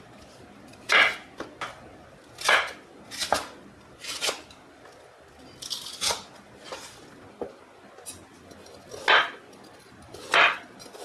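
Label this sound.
tap water, knife chopping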